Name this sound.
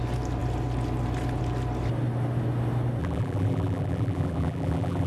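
machinery hum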